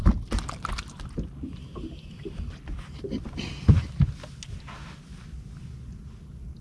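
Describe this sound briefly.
Knocks, thumps and rustling of a fish being fought and landed from the deck of a bass boat, over a low steady rumble.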